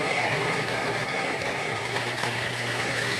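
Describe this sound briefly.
Motor-driven malt mill running steadily, its rollers crushing malted grain from the hopper: a steady electric-motor hum under the continuous grinding rattle of the grain.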